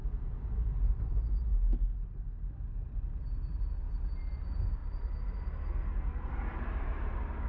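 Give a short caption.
Car engine running low and steady as the car slows to a stop in queued traffic and idles. Other vehicles pass by several times, each rising and fading.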